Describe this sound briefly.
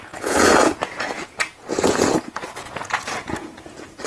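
Close-up eating sounds: instant cup-ramen noodles slurped in about half a dozen louder bursts, with chewing and crunching of kimchi between them.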